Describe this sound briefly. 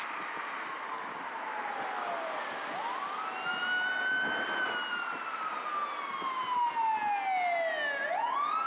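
Fire department emergency siren wailing: each cycle rises quickly.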